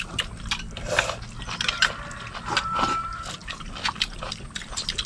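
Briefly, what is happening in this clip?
People eating a meal: irregular clicks and taps of utensils against bowls and plates, with chewing.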